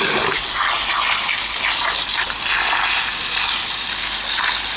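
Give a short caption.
Water from a garden hose splashing loudly into a metal bucket as it fills.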